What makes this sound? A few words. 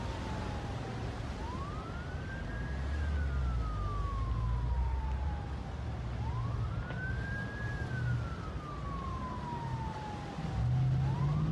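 siren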